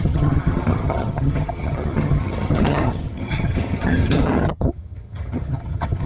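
A door pushed open with a sharp knock at the start, followed by close rustling, scuffs and scattered knocks of movement through a small room. About four and a half seconds in, a heavy low rumble cuts off suddenly into a brief near-silent gap.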